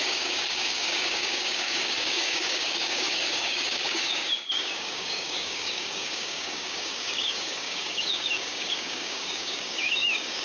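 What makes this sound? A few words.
running water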